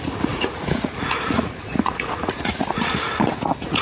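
Irregular clicks and knocks of footsteps and trekking-pole tips striking a rough stone-stepped trail.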